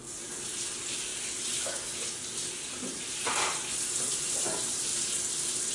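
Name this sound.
water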